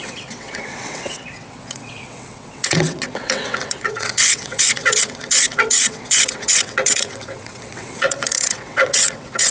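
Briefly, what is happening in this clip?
Ratchet wrench clicking in quick runs as it turns a nut on a battery disconnect switch terminal.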